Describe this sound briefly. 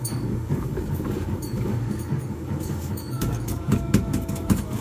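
A steady low mechanical hum, with scattered light clicks of steel pliers on metal as a freshly cast silver piece is handled.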